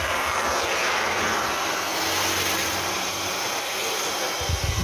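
Car cabin noise while driving along a paved street: a steady engine and road hum. Near the end comes a brief cluster of loud, low thumps.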